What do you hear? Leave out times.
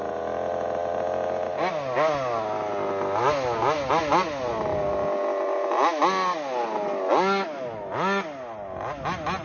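Taylor RC 35cc two-stroke gas engine of a 1/5-scale MCD XS5 Max RC car revving up and down over and over.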